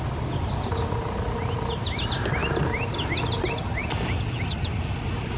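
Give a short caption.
Steady low rumble.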